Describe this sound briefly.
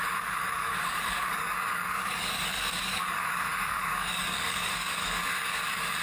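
Loud, steady rush of wind over the camera microphone during wingsuit flight.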